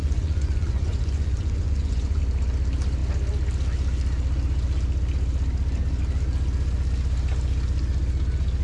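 Fishing boat's engine running steadily with a low, fast, even throb.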